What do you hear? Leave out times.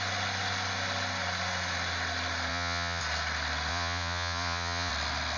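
Zetor 16145 tractor's six-cylinder diesel engine running steadily under load while it pulls a wide boom implement up a hillside field.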